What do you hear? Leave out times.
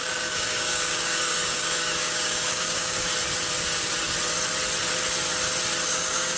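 Small electric sander running steadily with a constant motor whine, its round pad sanding the painted cast-iron spoked wheel of an antique hand grinder.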